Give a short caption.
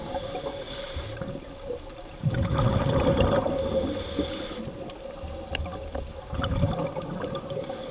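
A scuba diver breathing through a regulator underwater.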